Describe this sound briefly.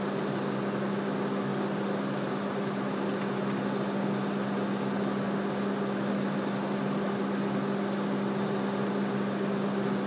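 Steady machinery hum on a ship's enclosed steel vehicle deck: a constant low tone with a fainter higher one over an even rushing noise, unchanging throughout.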